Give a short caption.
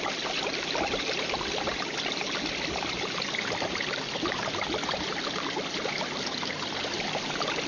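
Steady sound of water running in a tropical saltwater aquarium: an even hiss with fine crackling.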